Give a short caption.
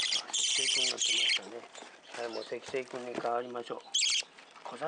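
Hand-fed pacific parrotlet and budgerigar chicks begging for food: rapid, raspy, high-pitched begging calls in quick runs with short breaks.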